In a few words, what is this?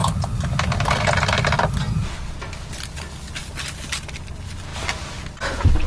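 pouring water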